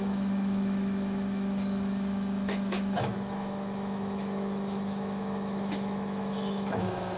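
Electric motor and hydraulic pump of a fly ash brick press running with a steady hum as the hydraulic control valve is worked, with a few sharp knocks from the machine, the clearest about two and a half seconds in and about six and a half seconds in.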